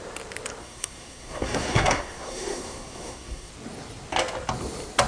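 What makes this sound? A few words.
electric screwdriver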